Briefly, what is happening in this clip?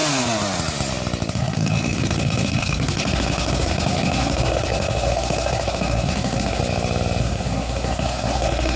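Two-stroke chainsaw idling between cuts and revving up to speed several times as it cuts limbs off a felled tree.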